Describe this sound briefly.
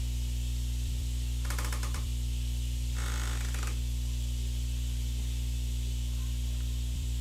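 Loud, steady electrical mains hum with a buzz of overtones on the recording.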